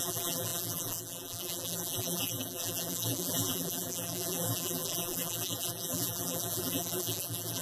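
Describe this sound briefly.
Consul Maré top-loading washing machine filling: a stream of water pours into the tub onto the wet cloths, steady throughout.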